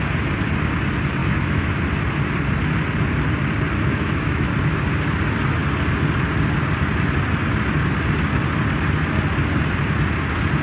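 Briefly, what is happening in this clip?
Fire engine running steadily while pumping water into charged hose lines: a constant low engine drone under a rushing hiss.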